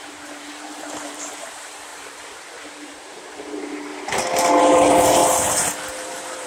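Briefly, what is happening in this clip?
O gauge model train running on the layout with a steady hum.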